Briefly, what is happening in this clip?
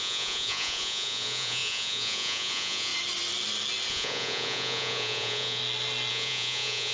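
Handheld angle grinder running steadily with a wire brush worked against the steel diamond-plate birdhouse, brushing it out.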